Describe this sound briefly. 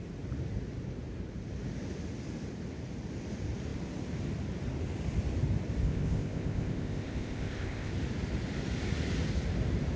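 Ocean surf breaking and washing over a rocky shoreline, a steady rush with repeated hissing surges, with wind buffeting the microphone.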